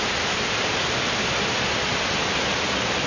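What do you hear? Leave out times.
Water pouring over a small dam spillway and rushing down a concrete channel.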